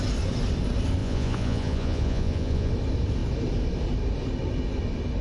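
Passenger coaches of an Indian Railways express train passing at speed: a steady rumble of wheels on rail.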